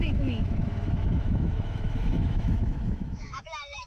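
Wind buffeting the microphone and road rumble from a moving motorcycle, a dense low rush that drops away about three and a half seconds in. A voice is heard briefly at the start and again near the end.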